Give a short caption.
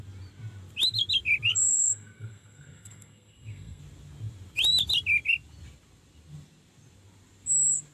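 Orange-headed thrush singing.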